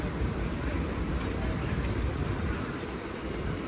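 Nova Bus LFS city bus running as it pulls in to the curb, a steady low rumble, with a thin high whine for about two seconds in the first half.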